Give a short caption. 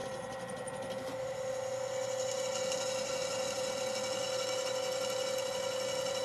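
Drill press motor running with a steady hum while a twist bit bores through steel angle iron.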